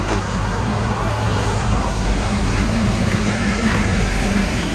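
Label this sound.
vehicle engine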